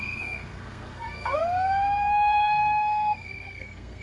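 A handheld megaphone's siren: a quick rising wail that holds one pitch for about two seconds and cuts off suddenly. Shorter, high steady whistle-like tones sound around it.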